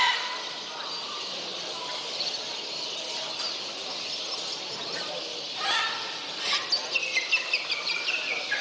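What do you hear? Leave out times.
Dense, constant chirping and whistling from many caged birds.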